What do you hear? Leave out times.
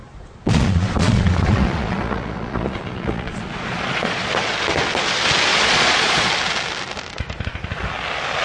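Fireworks display: sharp bangs of shells bursting.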